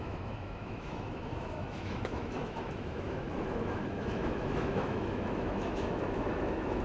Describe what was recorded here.
Travelling on London Underground train from Waterloo to Tottenham Court Road Stations.